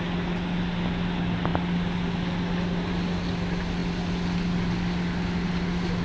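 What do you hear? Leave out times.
Steady mechanical hum: a constant low drone over a background hiss.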